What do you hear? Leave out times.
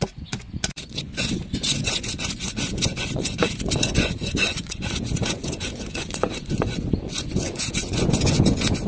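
Steel cleaver scraping the scales off a large fish on a wooden chopping board: rapid, repeated scraping strokes.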